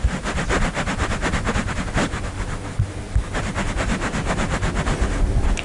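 Stylus scribbling on a touchscreen: a fast run of short scratchy back-and-forth strokes, several a second, as an area of a drawing is shaded in.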